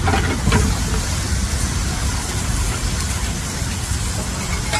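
Crab cakes sizzling on a flat-top griddle, a steady hiss, with a few light knocks in the first second and another near the end.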